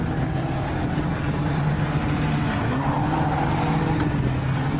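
Banger-racing cars' engines running as they lap the oval track, a steady drone with one engine climbing in pitch about three seconds in as it accelerates. A brief sharp click comes just after four seconds.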